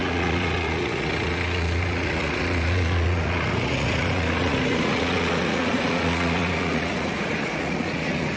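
Helicopter in flight: a steady hum of rotor and engine that grows slightly louder about two and a half seconds in.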